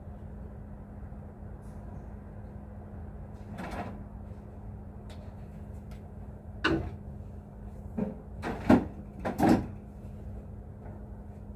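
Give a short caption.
Plastic clothes hangers clacking and knocking on a drying rail as laundry is hung up: scattered sharp knocks.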